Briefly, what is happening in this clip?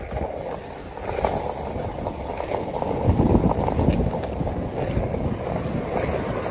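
Wind buffeting the microphone as it moves along a street.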